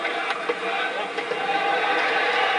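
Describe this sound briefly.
Cricket-ground crowd chatter: a steady murmur of many overlapping voices, with no single voice standing out.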